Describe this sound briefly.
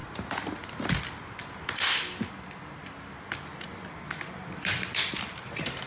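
Hardshell guitar case being handled: its lid shutting and metal latches and hardware clicking and knocking, a string of irregular sharp clicks with several louder snaps.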